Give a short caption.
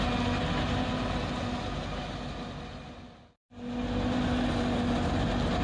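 Forage harvester and tractors running steadily while chopping corn: a loud, even drone with a steady low hum.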